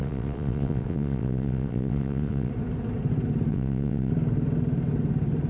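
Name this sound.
truck engine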